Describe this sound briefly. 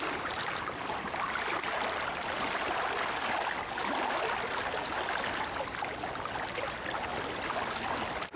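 Shallow lagoon water lapping and trickling among stones at the shoreline, with a few small splashes.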